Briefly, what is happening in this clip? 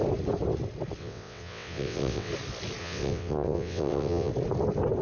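Autogyro's engine and pusher propeller running as it taxis over grass, a rough rumble that swells and fades several times.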